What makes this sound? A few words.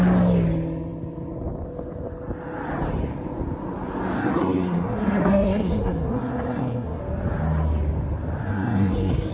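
car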